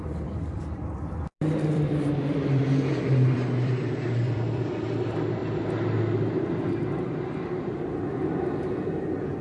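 Formation of propeller aircraft flying over: a steady engine drone that sinks slowly in pitch as they pass, then thins into a broad rumble about six and a half seconds in. The sound cuts out for an instant about one and a half seconds in.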